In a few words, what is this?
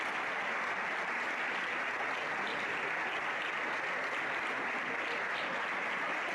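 applause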